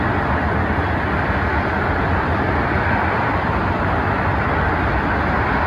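Steady rumble of city road traffic, an even wash of noise without distinct events.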